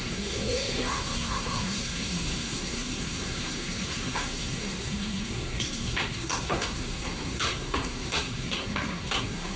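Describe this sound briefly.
Food sizzling on a hibachi flat-top griddle while the chef's metal spatula scrapes and clacks against the steel.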